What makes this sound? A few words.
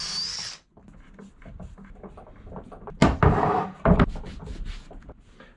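cordless drill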